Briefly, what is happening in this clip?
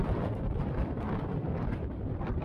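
Military-style Jeep driving along at a steady pace: its engine running continuously under the hood, mixed with frequent small knocks and rattles of the body and road noise.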